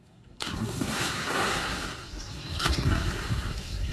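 Swimming-pool water splashing as a person jumps in, with a sharp splash about half a second in, another near three seconds, and churning, sloshing water between them.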